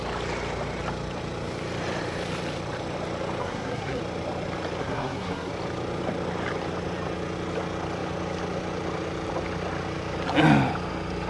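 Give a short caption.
Small boat under way on a calm lake, with a steady low hum.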